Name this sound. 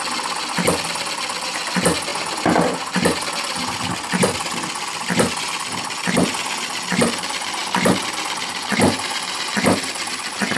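model engine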